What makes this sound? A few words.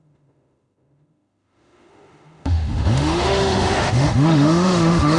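snowmobile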